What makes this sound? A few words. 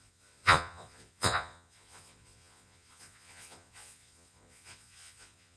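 knocking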